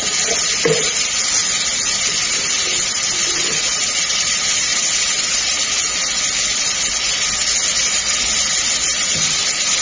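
Chicken, tomato, onion and garlic sizzling steadily in a stockpot as they are sautéed. There is one brief knock about a second in.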